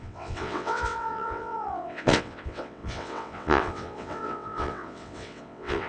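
A long high-pitched wordless call that falls in pitch at its end, a sharp click, then a second, shorter call.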